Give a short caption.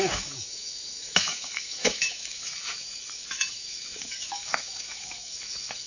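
About half a dozen short, sharp knocks and thuds, spaced irregularly, from oil palm fruit bunches being speared with a spiked pole and heaved onto a truck, over a steady high drone of insects.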